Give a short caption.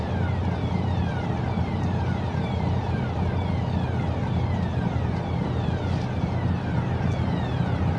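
Steady low drone of a large diesel engine running at a constant speed. Faint high tones keep falling in pitch above it.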